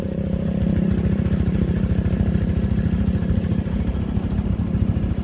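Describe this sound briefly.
Small motorcycle engine running steadily on the move, with road noise.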